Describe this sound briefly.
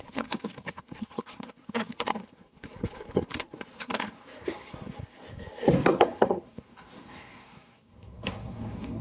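Clatter and knocks of cordless drills, drivers, battery chargers and their cables being lifted out of a wooden storage shelf and set down.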